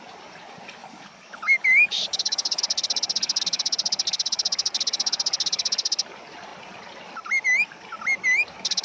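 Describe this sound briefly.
Kaso-kaso bird calling.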